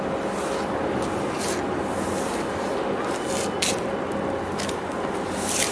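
Steady outdoor background hum with faint steady tones underneath, broken by a few short high-pitched ticks, one about three and a half seconds in and two close together near the end.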